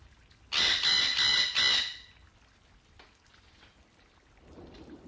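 A parrot calling: four loud squawks in quick succession, starting about a second in and lasting about a second and a half.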